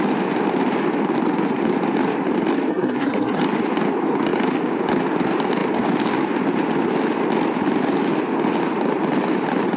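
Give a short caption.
Aerial fireworks bursting in rapid succession, bangs and crackles running together into a loud, continuous din.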